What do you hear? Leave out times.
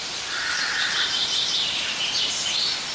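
Several birds singing and calling: high chirps and trills throughout, and short lower calls, often in pairs.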